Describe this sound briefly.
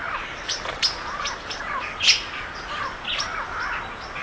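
Many birds chirping and calling at once in a morning chorus. Short, sharp chips come in quick succession throughout, over softer, repeated short whistled notes.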